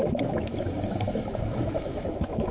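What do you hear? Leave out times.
Muffled underwater sound through a camera housing.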